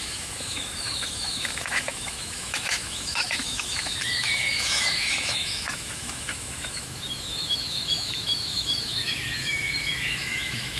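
A metal spoon clinks sharply against a metal mess tin about four times while rice is eaten from it. Birds chirp in repeated short falling calls, and a steady high insect drone stops about halfway through.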